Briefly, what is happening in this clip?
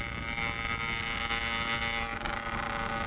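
Yamaha RX-King two-stroke single, fitted with a modified stock-style exhaust, running on the road, its note climbing slowly in pitch as the bike gathers speed.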